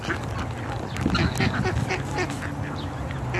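A flock of ducks quacking and chattering, several short calls a second, over a low steady rumble.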